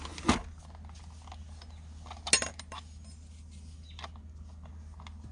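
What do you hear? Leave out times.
Irregular metallic clicks, clinks and light scrapes from handling the side cover and bar nut of a Makita top-handle chainsaw with a metal tool while the bar and chain are tightened, over a steady low hum.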